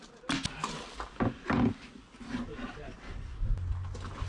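Cordless nail gun firing two nails in quick succession, followed by chipboard panels being knocked about and set down on the workbench, with one heavier thump about two seconds in and a sharp knock near the end.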